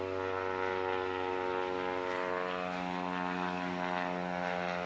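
High-wing light airplane flying low overhead, its propeller engine giving a steady, loud drone.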